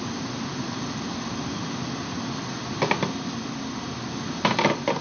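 A steady machine hum, like air conditioning or a fan, with short clatters about two and a half seconds in and again near the end.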